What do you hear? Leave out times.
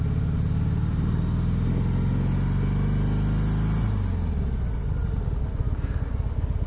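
2015 Harley-Davidson Breakout's 1690 cc (103 cubic inch) air-cooled V-twin pulling the bike away under throttle.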